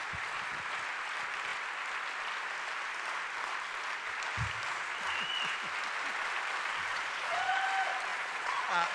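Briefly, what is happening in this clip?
Large audience applauding steadily and at length, with a few cheers rising over the clapping.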